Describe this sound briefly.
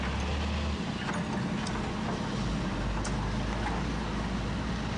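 Diesel engine of a Zoomlion hydraulic excavator running steadily while it digs and loads dirt.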